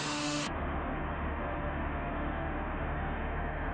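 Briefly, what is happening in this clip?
Large Makita router with a surfacing (planer) bit running steadily as it is pushed across a walnut slab on a router planing sled, flattening the rough-sawn surface. It is loud.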